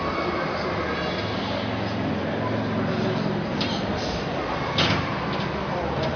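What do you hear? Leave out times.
Ambience of a busy indoor hall.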